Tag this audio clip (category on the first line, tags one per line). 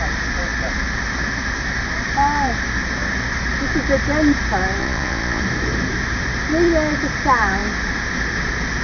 Soundscapes > Nature
field-recording
Dendrophone
sound-installation
phenological-recording
soundscape
data-to-sound
raspberry-pi
modified-soundscape
natural-soundscape
nature
artistic-intervention
alice-holt-forest
weather-data